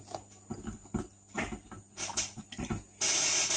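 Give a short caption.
Eating sounds from soft, creamy durian flesh: wet chewing and mouth sounds, and fingers pulling pulp from the spiky husk.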